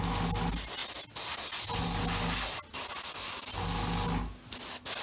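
Airbrush spraying in four bursts of hissing air, each with a low hum under it, broken by short pauses about a second and a half apart.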